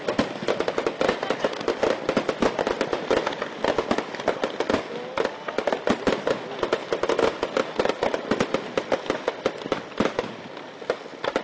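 Fireworks display: a dense, continuous barrage of sharp bangs and crackles, many per second, from aerial shells bursting and ground-fired effects launching.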